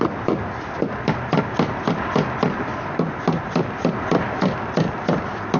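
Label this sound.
rubber mallet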